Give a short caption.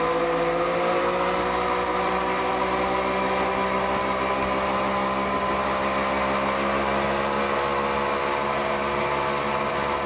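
Yamaha 60 hp two-stroke outboard motor running with the boat under way.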